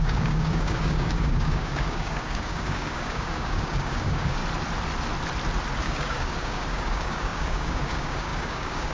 Luttons, UK - thunderstorm adjacent ...
thunderstorm adjacent ... xlr sass to zoom h5 ... background noise ... traffic ...